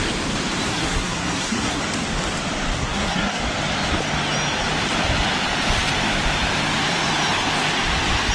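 Wind buffeting the microphone in uneven low gusts over a steady rush of sea surf.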